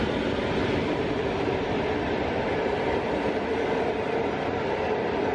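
PKP Intercity passenger train, an electric locomotive hauling coaches, passing close by across a railway bridge: a loud, steady rumble of wheels on rails.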